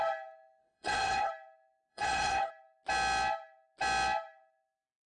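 A 12-volt triple-tone air horn, three red trumpets fed by an electric compressor, sounds five short blasts of a steady three-note chord around 600–810 Hz. Each blast lasts about half a second and trails off briefly; the blasts come closer together after the second one.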